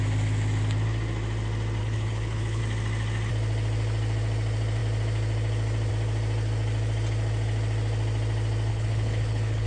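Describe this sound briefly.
Electric arc welding on steel: a steady electric hum from the welding machine throughout.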